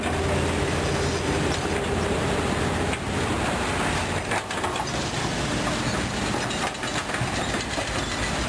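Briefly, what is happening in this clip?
Kobelco SK200 hydraulic excavator working: its diesel engine runs steadily under load while the steel bucket scrapes and drags through soil and stones, with a continuous scatter of small clanks and knocks.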